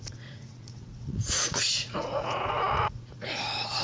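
A person making harsh, breathy monster noises for a toy dinosaur: a sharp hissing burst about one and a half seconds in, then a longer rasping cry and a shorter one near the end.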